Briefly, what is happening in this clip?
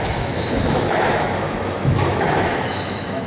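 Squash rally.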